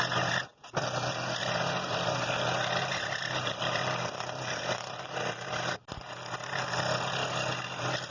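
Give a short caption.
Scroll saw with a No. 3 blade cutting thin 3/16-inch wood, probably aspen: a steady rasp of the reciprocating blade over the motor's hum as the piece is fed along curved lines.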